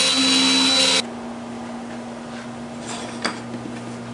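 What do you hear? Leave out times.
Inventables X-Carve CNC spindle whining steadily as an eighth-inch bit routes through quarter-inch MDF.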